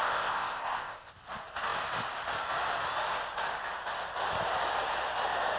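Theatre audience applauding and laughing after a punchline, a steady crowd noise that dips briefly about a second in.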